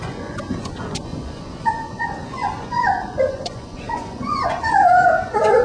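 Four-week-old Border Collie puppies whining: a run of short, high calls that fall in pitch, starting about one and a half seconds in and loudest near the end.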